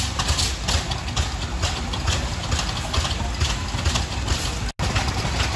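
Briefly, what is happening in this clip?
Vintage steam traction engine and old farm tractor engines running as they move along: a steady low rumble with a slow, rhythmic beat.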